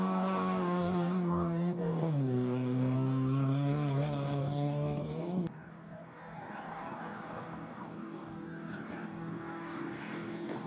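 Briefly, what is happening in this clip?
Rally car engines revving hard on a gravel stage as cars pass in turn, the pitch climbing and dropping with gear changes and lifts off the throttle.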